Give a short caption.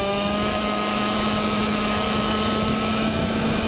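100cc two-stroke kart engine at race speed, heard from the driver's seat.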